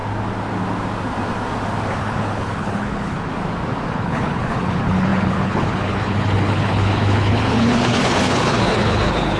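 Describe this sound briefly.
Road traffic running steadily with low engine hums.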